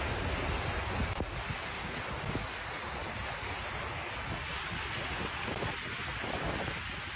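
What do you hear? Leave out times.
A car ploughing through floodwater deep enough to cover its tyres, making a loud, steady rush and splash of churned water.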